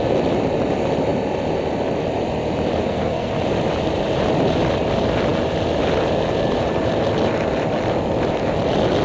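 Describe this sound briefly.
Yamaha Grizzly ATV's engine running at a steady pace under way, with only small swells in level.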